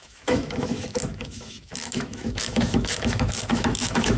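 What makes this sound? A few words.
screwdriver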